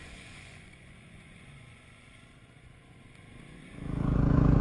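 250cc single-cylinder dual-sport motorcycle engine, quiet at first, then suddenly loud and close about three-quarters of the way through, with a rushing noise over it.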